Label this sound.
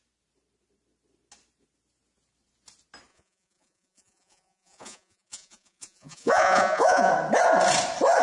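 dog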